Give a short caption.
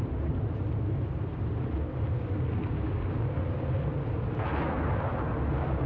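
Storm at sea: a loud, steady, deep rumble of wind and heavy surf.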